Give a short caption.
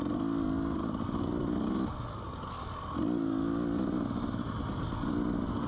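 KTM EXC 300 two-stroke single-cylinder dirt bike engine under riding load, revving up hard and dropping back again and again as the throttle is opened and shut through the trail.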